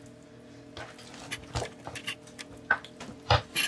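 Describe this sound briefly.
Kitchen knife scoring a raw whole chicken.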